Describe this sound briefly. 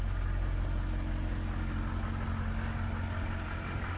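M1008 CUCV's 6.2-litre V8 diesel idling steadily.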